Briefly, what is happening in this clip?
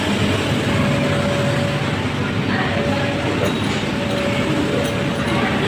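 Steady room hum with a faint even tone through most of it, and distant voices in a large hall.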